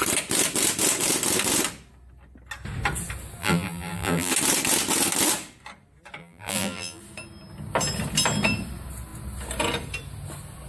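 An impact wrench rattling in two short bursts as the leaf-spring U-bolt nuts come off, followed by scattered metal clanks and taps.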